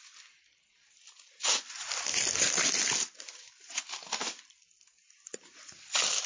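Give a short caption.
Dry pine needles and leaf litter on the forest floor rustling and crackling as they are disturbed, in three bursts.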